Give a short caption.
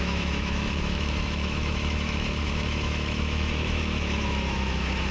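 Go-kart engine running hard, its buzzing pitch wavering.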